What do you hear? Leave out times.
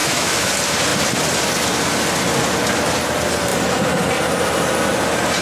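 Ferma high-reach demolition excavator running steadily while its jaws chew into a concrete wall, with a few scattered cracks and knocks of breaking concrete over a constant hiss of dust-suppression water spray.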